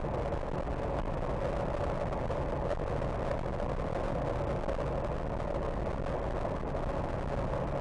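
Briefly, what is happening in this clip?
Steady engine and road drone heard from inside a vehicle's cab cruising at highway speed: a loud low rumble with a constant mid-pitched hum over it.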